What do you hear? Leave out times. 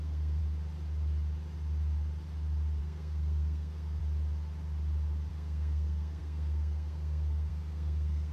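Diesel engines of a standing passenger train idling.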